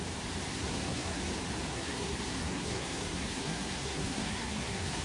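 Small waterfall pouring off boulders into a clear mountain-stream pool: a steady, even rush of falling water.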